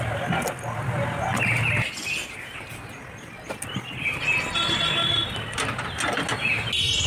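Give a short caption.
Birds chirping in short repeated calls over a low background rumble.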